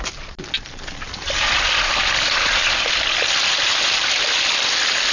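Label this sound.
frying oil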